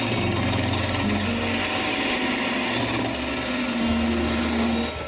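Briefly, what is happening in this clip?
Parting tool cutting into a spinning poplar blank on a wood lathe.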